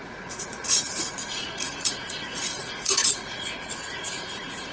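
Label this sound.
tweezers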